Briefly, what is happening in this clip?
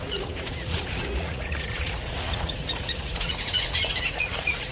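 African elephants drinking and stirring the shallow water of a waterhole, a low sloshing and splashing. Birds call over it.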